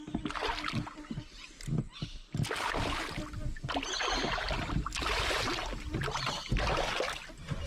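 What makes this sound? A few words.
fish splashing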